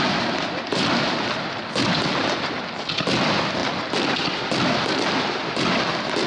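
Starmine fireworks barrage: aerial shells launching and bursting in quick succession, a sharp report about once a second over a continuous crackle and rumble.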